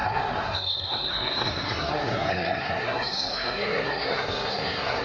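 Basketball being dribbled on a hardwood gym floor, with players' voices in a large, echoing gym.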